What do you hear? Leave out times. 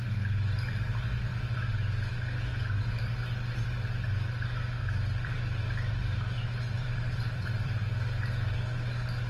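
A steady low hum, machine-like and unchanging.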